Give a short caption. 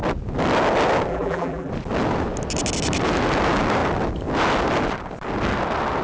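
Loud, gusting wind buffeting the action camera's microphone in the airflow of a tandem paraglider in flight, rising and falling in surges.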